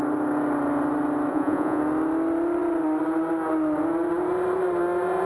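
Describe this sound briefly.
Brushless motors and propellers of a 230 mm mini quadcopter (2206 2000 kV T-Motors on 5045 props, 3S battery) whining steadily in flight, heard from on board.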